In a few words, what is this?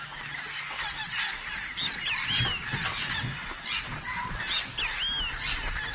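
birds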